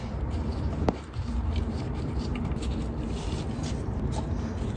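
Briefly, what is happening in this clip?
A few faint, scattered clicks and light metallic taps as the small 10mm thermostat mounting bolts are handled and started by gloved hand into the water pump.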